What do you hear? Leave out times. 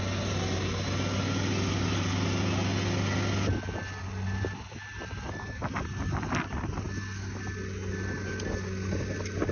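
Heavy diesel earthmoving machinery running, a bulldozer and dump trucks working.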